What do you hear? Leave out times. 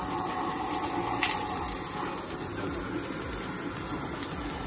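Handheld butane blowtorch hissing steadily, its blue flame searing oxtail meat on a grill.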